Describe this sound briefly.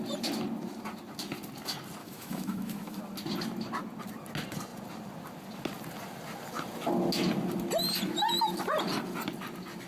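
German Shepherd panting.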